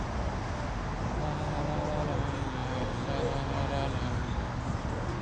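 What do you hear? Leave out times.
Steady rumble of road traffic from the car lanes beside and below a pedestrian bridge walkway, with snatches of passers-by talking.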